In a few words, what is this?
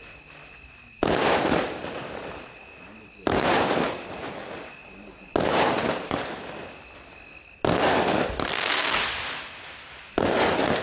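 firework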